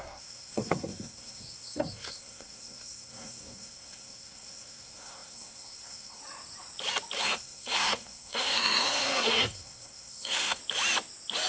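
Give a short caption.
A power tool running in short bursts, in two groups, its whine sliding up and down in pitch as it speeds up and slows, with a few sharp knocks. Insects trill steadily throughout.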